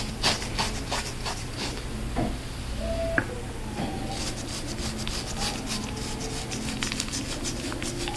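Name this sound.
comb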